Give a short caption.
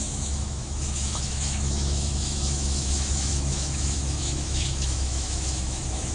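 Garden hose spraying water in a fine mist onto a bed of calcined clay mulch, a steady hiss over a low rumble.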